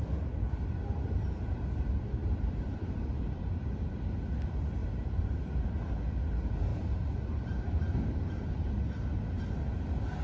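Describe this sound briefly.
Freight train of open-top hopper cars rolling past.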